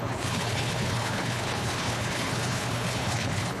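Diced onion, bell pepper, jalapeños and garlic sizzling in hot oil in a cast iron skillet: a steady frying hiss over a low hum. It starts just after the beginning and cuts off shortly before the end.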